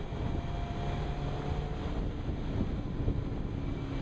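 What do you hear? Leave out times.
Suzuki GSX-R 1000's inline-four engine running under way, its note drifting gently up and down with road speed, over a steady rush of wind and road noise at the rider's helmet.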